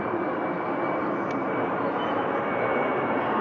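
Jet airliner's engines passing overhead on approach to land, a steady rushing noise that grows slowly louder, with a thin high tone held steady through it.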